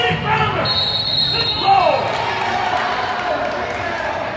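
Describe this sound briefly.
Basketball dribbled on a hardwood gym floor during a game, echoing in a large hall, with voices from players and spectators.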